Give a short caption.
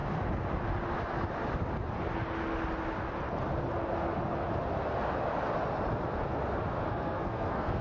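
Steady motorway traffic noise: the tyres and engines of lorries and cars passing at speed.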